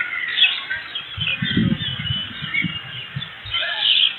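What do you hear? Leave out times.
Many small birds chirping and calling in quick, overlapping short notes, heard through a CCTV camera's microphone.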